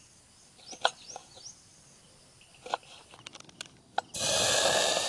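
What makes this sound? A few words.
pot sizzle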